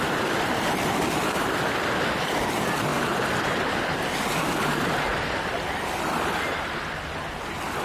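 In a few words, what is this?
lake waves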